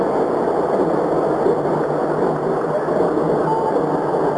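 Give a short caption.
Steady, even din of a large sports hall: a continuous noisy background with no distinct impacts standing out.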